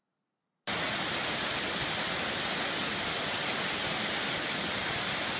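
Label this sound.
waterfall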